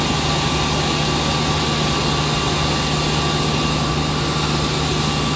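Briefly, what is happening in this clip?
Fire truck engines running steadily under load, driving the pumps that feed the aerial ladder's water spray: a constant low engine hum with a hiss over it.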